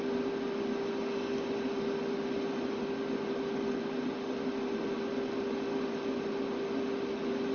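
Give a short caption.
TIG welder arc burning steadily while a weld bead is run on a steel exhaust tube: an even hiss over a constant hum.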